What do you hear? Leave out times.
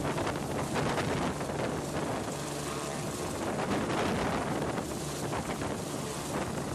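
Police rescue helicopter hovering low overhead: a steady engine and rotor hum under a loud wash of noise as the rotor downwash whips the lake surface, with wind buffeting the microphone.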